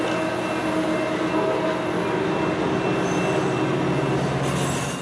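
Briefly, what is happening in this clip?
Amtrak Pacific Surfliner train rolling slowly past on its bilevel cars, with steady wheel-and-rail noise.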